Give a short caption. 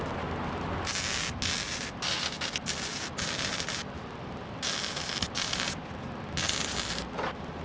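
Electric arc welding on a steel truck frame.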